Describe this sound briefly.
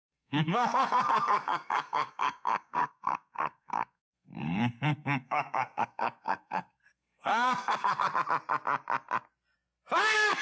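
A man's theatrical ghost laugh, performed by a voice actor.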